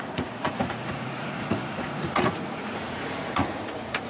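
Stainless steel sink clunking and knocking against its counter cutout as it is handled and set in place, a handful of separate knocks, the loudest about two and a half seconds in and another sharp one near the end.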